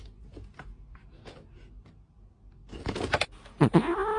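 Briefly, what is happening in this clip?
Domestic cats calling.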